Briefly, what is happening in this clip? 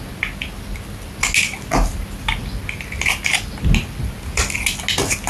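Dry, hard soap crunching: irregular crisp crackles and snaps in short clusters, with brief pauses between.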